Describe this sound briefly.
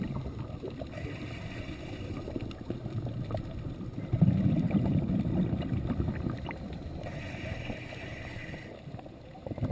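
Scuba diver breathing through a regulator underwater: a short hiss of inhaling.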